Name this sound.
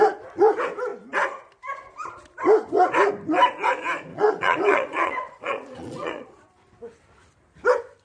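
dog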